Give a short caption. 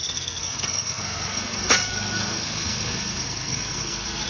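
Many celiring crickets in farm rearing boxes trilling steadily at a high pitch, with a few other cricket calls at different pitches coming and going. A handful of sharp knocks break in now and then.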